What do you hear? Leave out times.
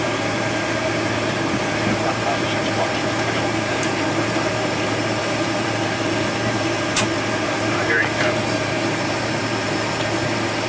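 Boeing 727-200 cockpit noise: steady engine and airflow noise with a low tone that slides slowly down in pitch.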